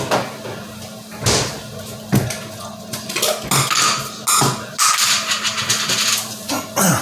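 Kitchen items being handled on a countertop: a string of irregular knocks and clinks of dishes and containers being picked up and set down, with a longer, noisier clatter just after five seconds.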